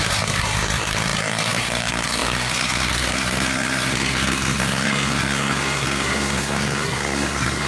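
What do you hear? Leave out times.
Tractor engine sound, running steadily.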